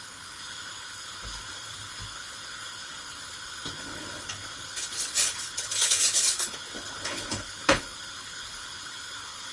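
Dishes and metal utensils clinking and clattering for a second or two around the middle, followed by one sharp knock, over a low steady hiss.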